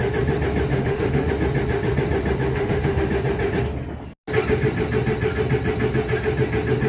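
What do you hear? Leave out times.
Ship's port main diesel engine running under test: a loud, steady engine noise with an even pulsing beat.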